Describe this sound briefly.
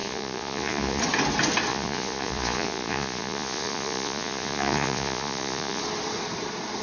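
Doosan crawler excavator's diesel engine running steadily under load while it works a large stone block.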